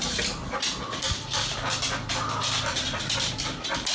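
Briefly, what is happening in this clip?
A dog whimpering.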